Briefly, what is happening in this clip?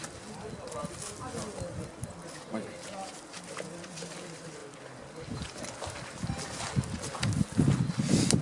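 Indistinct conversation among several people, with scattered clicks and knocks throughout.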